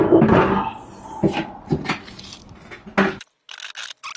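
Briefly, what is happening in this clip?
Quartz and amethyst crystal plates knocking, scraping and clinking against one another and against the inside of a steel drum as they are packed in by hand.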